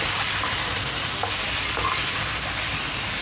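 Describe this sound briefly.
Mutton korma frying in hot oil in a pot, sizzling steadily, with a spoon scraping and clinking against the pot now and then as it is stirred.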